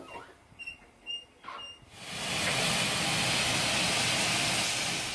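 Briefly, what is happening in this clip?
Narrow-gauge steam locomotive No. 7 venting steam from under the cab.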